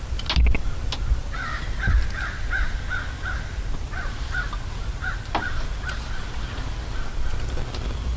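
A loud thump about half a second in, then a bird calling in a long run of short, evenly spaced notes, about three a second, fading near the end.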